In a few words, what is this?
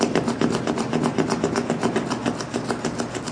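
razor blade scraper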